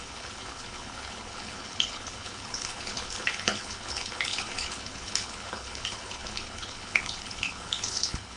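Aval (poha) vadai fritters deep-frying in hot oil: a steady sizzle scattered with many small pops and crackles.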